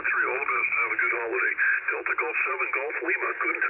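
A voice heard over a radio's receiver, thin and narrow-band like single-sideband reception on the 10-metre band. It runs throughout without a break.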